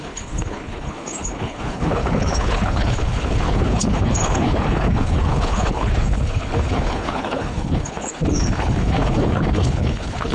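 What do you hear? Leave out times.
Mountain bike descending a loose dirt and gravel trail: a continuous rumble of tyres and rattling bike with wind buffeting the microphone.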